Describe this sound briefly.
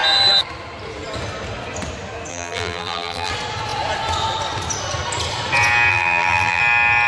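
A basketball dribbled on a hardwood gym floor among spectators' shouts and chatter.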